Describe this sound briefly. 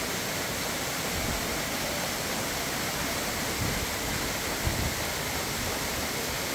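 A waterfall pouring onto rocks at close range: a steady, unbroken rush of falling water.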